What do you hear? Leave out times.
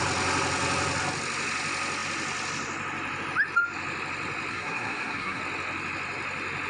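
JCB 3DX backhoe loader's diesel engine running while the backhoe arm digs.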